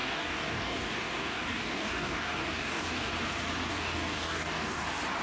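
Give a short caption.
Claas Jaguar 970 forage harvester, with its MAN V8 engine, running steadily under load while chopping maize, a faint steady whine in the machine noise.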